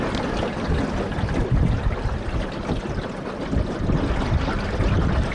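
Water rushing and splashing against the hull of a small aluminium jon boat on the move, with wind buffeting the microphone in irregular low gusts.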